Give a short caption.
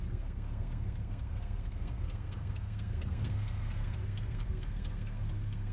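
1965 Ford Thunderbird's 390 cubic-inch V8 running at low speed.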